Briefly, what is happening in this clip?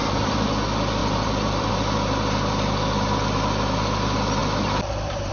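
Diesel engine of a JCB 3DX backhoe loader running steadily.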